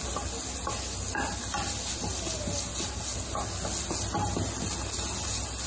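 Sliced red onions sizzling gently in butter in a non-stick pan, stirred with a wooden spatula. Scattered light taps and scrapes of the spatula against the pan stand out over the soft sizzle. The onions are softening but not yet browned.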